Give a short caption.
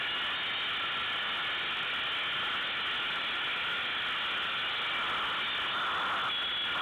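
ATV engine running steadily while the quad is ridden, heard from the machine itself as a loud, even drone.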